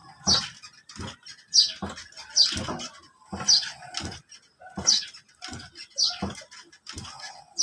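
Wooden rocking chair creaking as it rocks: a short, high, falling squeak with a low knock about every 1.2 seconds, with lighter clicks between.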